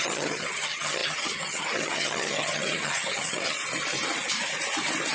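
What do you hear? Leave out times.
Heavy rain falling steadily: an even, dense hiss of drops on foliage and wet ground.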